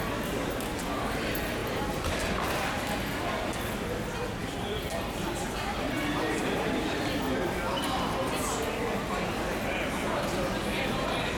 Waiting area of the Staten Island Ferry Terminal.
NY, USA, 14 April